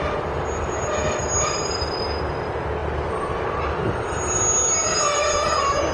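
GWR Class 150 Sprinter diesel multiple unit drawing into the platform and slowing, its wheels squealing shrilly twice, about half a second in and again, louder, from about three and a half seconds in, over a low steady rumble.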